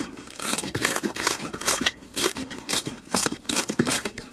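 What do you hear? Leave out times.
Hands squeezing and kneading slime: dense runs of wet clicks and crackling pops as air pockets are squished out.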